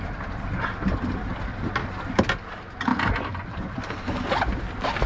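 Wind buffeting the microphone over the low rumble of a boat's outboard motor, with scattered knocks and clunks on the boat several times.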